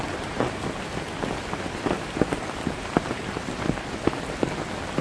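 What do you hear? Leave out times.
Heavy rain falling on forest foliage.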